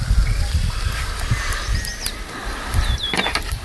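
Outdoor background with an uneven low rumble of wind on the microphone, and a few faint bird chirps about two and three seconds in.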